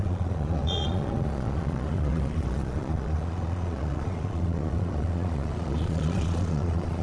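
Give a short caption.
Road traffic noise heard from a vehicle moving along a town street: a steady low rumble of engines and tyres.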